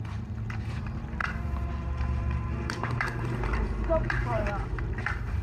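A few sharp clicks and taps, unevenly spaced, over a low steady rumble, with faint voices in the background about two-thirds of the way through.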